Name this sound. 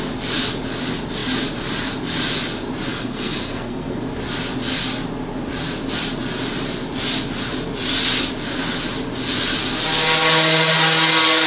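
orbital sander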